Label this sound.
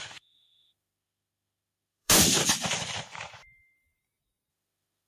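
rifle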